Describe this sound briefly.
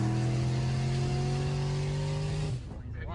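Mercury Marauder's 4.6-litre 32-valve V8 at full throttle, heard from inside the cabin.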